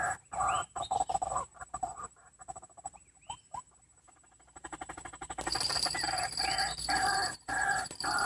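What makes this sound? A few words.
waterhen call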